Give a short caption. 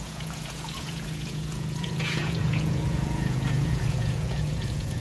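Chicken pakora pieces deep-frying in hot oil in a large karahi: a steady sizzle, with a few short scrapes of a perforated metal skimmer turning the pieces.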